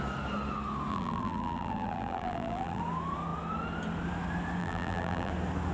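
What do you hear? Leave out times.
Truck engine running with road noise.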